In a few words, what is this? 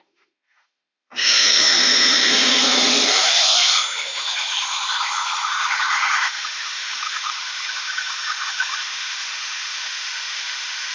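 bandsaw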